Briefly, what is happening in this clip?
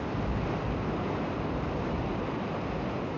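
Heavy surf surging and breaking against rock in a narrow sea channel, a continuous churning rush with wind buffeting the microphone.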